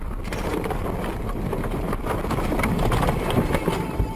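A car running off the road into deep snow: a rough rushing noise of the car ploughing through snow, with many small knocks as snow hits the windshield, growing louder about three seconds in.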